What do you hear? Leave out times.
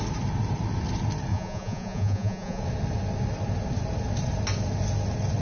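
A plastic serving spoon scraping and lightly clinking against a ceramic dish and a pan as shaved kebab meat is moved, with three short clinks, over a steady low hum.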